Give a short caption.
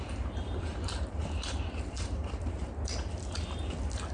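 Close-miked chewing and mouth sounds of a person eating rice and soft potato curry, a dense run of small wet clicks throughout.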